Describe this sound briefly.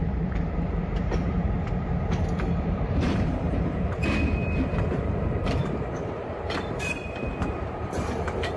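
Four-axle diesel road-switcher locomotive passing close by.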